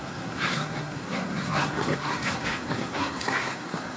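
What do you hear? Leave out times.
Two pit bulls play-wrestling, with panting and many short, irregular mouth and throat noises.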